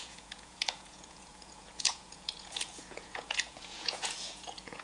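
Close-up mouth sounds of biting into and chewing a chocolate-glazed curd cheese bar, with scattered short clicks and crackles.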